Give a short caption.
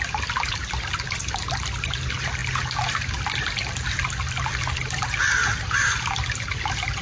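Shallow creek trickling over stones, with a steady low rumble of wind on the microphone.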